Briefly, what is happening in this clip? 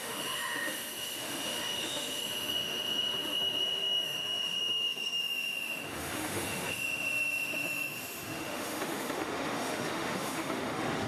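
Double-stack container cars of a long freight train rolling past, a steady rumble and clatter of wheels on rail. High wheel squeals come and go several times as the wheels grind through the curve.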